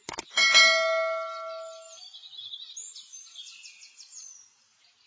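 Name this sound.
cooking pan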